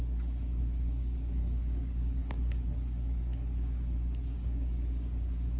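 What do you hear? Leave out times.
Steady low mechanical hum of the salmon tank's running equipment, unchanging throughout.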